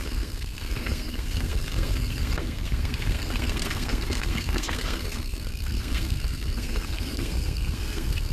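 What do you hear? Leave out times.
Mountain bike, a Santa Cruz Nomad full-suspension bike, riding fast down dirt singletrack: tyres on dirt, the bike rattling with frequent knocks over roots and bumps, and wind buffeting the camera microphone with a heavy rumble.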